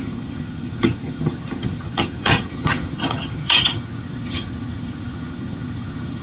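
Several sharp plastic clicks from a handheld component tester being worked: the ZIF socket lever clamping a resistor and the test button being pressed, the loudest two clicks about a second apart near the middle. A faint steady hum lies underneath.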